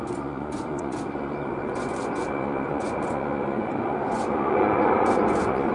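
Boeing 747-400 freighter's four jet engines at takeoff power during the takeoff roll, heard from a distance: a steady rushing roar with a faint high whine, growing louder about four and a half seconds in as the jet passes closer.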